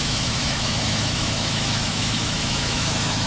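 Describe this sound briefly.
A motor hums steadily the whole time.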